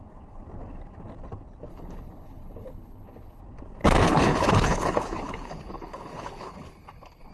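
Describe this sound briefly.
Steady vehicle road noise.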